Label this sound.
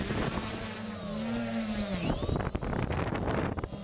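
drone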